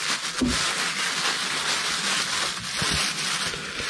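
Hands rummaging through a pile of scrap and a plastic bag, with faint rustling throughout and a short knock about half a second in and a fainter one around three seconds.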